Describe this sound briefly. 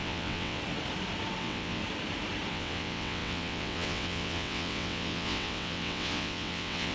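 Automatic sleeve labeling machine and its bottle conveyor running: a steady, hissing mechanical din with frequent light, irregular clicks and knocks.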